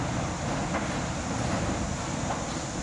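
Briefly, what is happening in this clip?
New York City subway train of R62A cars pulling out along the platform, its motors and wheels running steadily.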